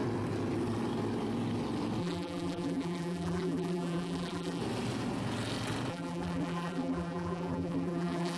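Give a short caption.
A field of stock cars racing on a short oval, many engines running hard together in one dense, steady drone.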